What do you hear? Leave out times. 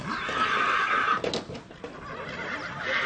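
Horses whinnying.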